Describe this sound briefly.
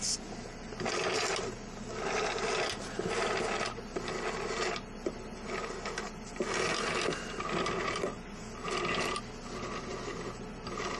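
Handling noise from a metal camera lens being turned and shifted by hand on a plastic lid: irregular short scrapes and rubs with a few sharp clicks.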